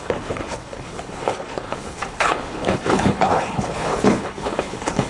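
A cardboard box being handled and opened: scattered rustles, scrapes and light taps of the cardboard and its lid, with one sharper knock about four seconds in.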